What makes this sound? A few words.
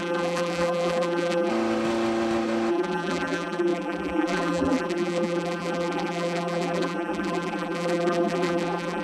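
race car engine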